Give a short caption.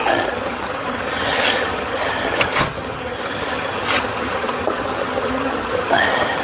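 Honeybees buzzing steadily around an open hive, with a few louder buzzes of single bees flying close past.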